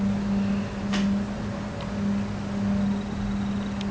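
A steady low-pitched hum, with two faint clicks about one and two seconds in.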